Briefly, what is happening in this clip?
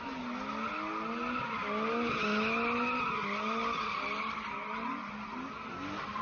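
Cars drifting in tight circles, their tyres squealing continuously while the engines are revved up and down over and over to hold the slide. The noise fades and swells again a few times as the cars circle near and away.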